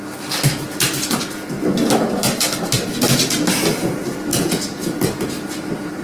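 A Basenji's claws clicking and scrabbling on a laminate wood floor as it darts about, a rapid irregular run of sharp clicks that stops about five seconds in.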